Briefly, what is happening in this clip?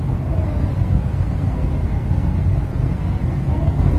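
Steady low rumble of background room noise, with faint voices now and then.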